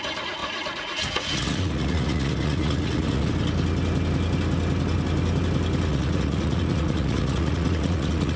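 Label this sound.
truck engine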